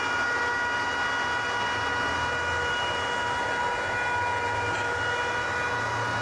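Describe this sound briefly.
Homemade induction heater driven by an inverter welder, running under load as it heats a thick steel bar in its water-cooled copper coil.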